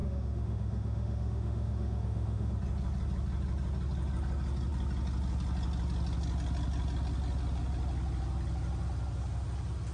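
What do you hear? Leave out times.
Engine of a 1988–98 body-style Chevrolet pickup running loud and steady at idle, with a deep, heavy low end.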